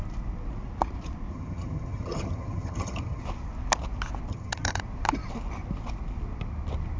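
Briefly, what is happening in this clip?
Outdoor ambience beside a football pitch in play.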